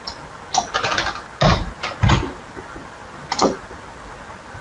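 A few faint, widely spaced computer keyboard keystrokes over near silence, the clearest about one, two and three seconds in.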